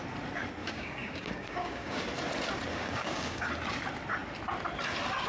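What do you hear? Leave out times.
Chickens clucking in short, scattered calls, mixed with light ticks and taps.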